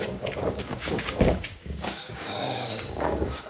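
Rottweilers tugging and worrying a jute bite pillow, growling as they pull, with irregular scuffling and knocks of paws and fabric on a hard floor and one heavier thump about a second in.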